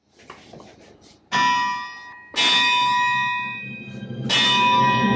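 Sledgehammer blows on a steel blacksmith's anvil: three strikes, each leaving a bell-like ring that fades over a second or two. A few faint clinks come before the first blow.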